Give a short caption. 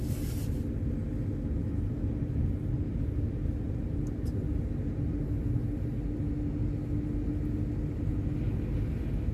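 Steady low rumble of tyre and road noise inside a car's cabin as it drives on a snow-covered highway, with a faint steady hum and a few brief faint ticks.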